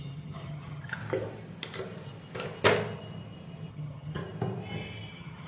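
Water poured from a plastic bottle into a glass bowl of sattu, then a few light kitchen knocks as the bottle is handled and set down, the sharpest about two and a half seconds in, over a low steady hum.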